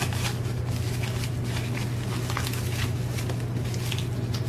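Thin plastic wrapping crinkling and rustling in irregular bursts as it is unwound by hand, with a sharper tick about two and a half seconds in, over a steady low hum.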